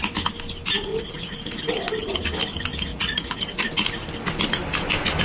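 Metal spoon stirring in a glass bowl, clinking and scraping against the glass in quick, irregular clicks as toothpaste is worked into warm water to dissolve it.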